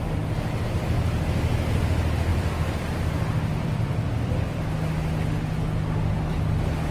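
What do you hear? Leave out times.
A boat's engine running with a steady low drone at slow speed, under the wash of seawater splashing around the hull.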